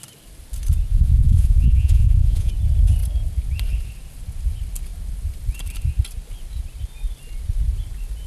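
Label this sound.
wind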